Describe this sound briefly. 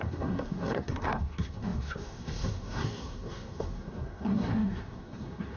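Goats moving about on straw bedding: hooves scuffling and knocking.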